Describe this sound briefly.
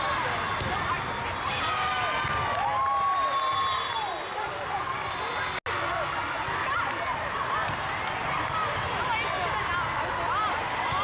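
Hall chatter of many voices and players' calls, echoing in a large hall, with the repeated thuds of a volleyball being served, passed and hit during a rally.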